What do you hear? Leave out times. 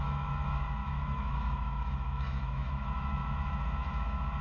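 Koehring 440 dragline's engine running steadily and loudly while the machine works the drag and hoist lines, a constant drone with no break.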